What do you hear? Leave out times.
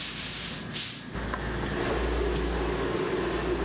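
Commercial kitchen noise under a steady hum.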